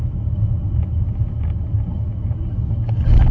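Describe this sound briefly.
A few sharp cracks.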